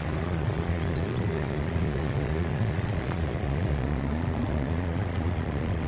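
Steady low hum of distant city traffic, with faint engine tones in it.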